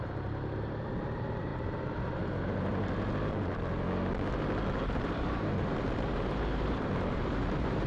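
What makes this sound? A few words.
motorcycle engine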